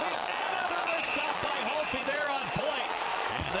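Ice hockey arena game sound: a crowd of voices over knocks and slaps from sticks, puck and boards as players battle in front of the net.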